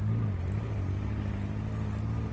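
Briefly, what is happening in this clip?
Tractors' diesel engines running as the tractors drive slowly past one after another.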